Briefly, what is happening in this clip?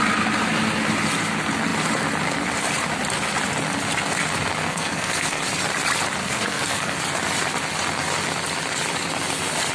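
Heavy rain falling steadily, an even dense hiss of drops.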